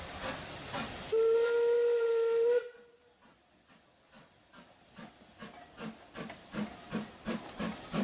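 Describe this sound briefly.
Three-foot-gauge Beyer Peacock steam tank locomotive starting away with its train. A hiss of steam.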